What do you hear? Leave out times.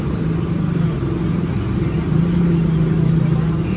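Steady hum of engines and street traffic.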